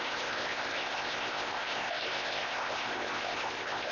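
Stream water running steadily, an even rushing.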